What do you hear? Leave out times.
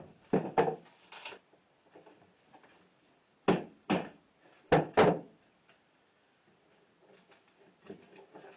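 Irregular knocks, clunks and scraping as hand tools, cables and wooden boards are handled and shifted about on the steel floor of a narrowboat engine bay.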